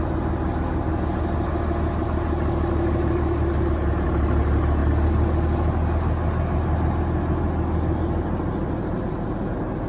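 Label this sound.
diesel locomotive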